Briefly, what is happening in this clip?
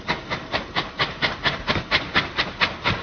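Norfolk & Western 611, a J-class 4-8-4 steam locomotive, working toward the listener: its exhaust chuffs come in a fast, even beat and grow steadily louder as it approaches.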